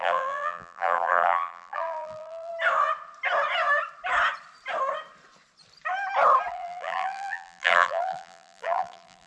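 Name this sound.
dogs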